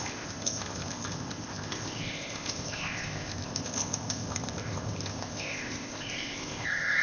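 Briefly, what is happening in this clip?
Tiered stone courtyard fountain trickling steadily.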